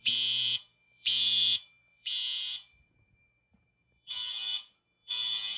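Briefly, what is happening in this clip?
Fire alarm horns sounding the temporal-three evacuation pattern.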